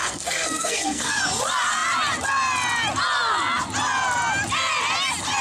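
A group of yosakoi dancers shouting calls together, many high voices at once in a string of short, loud shouts, with a few longer held cries in the middle.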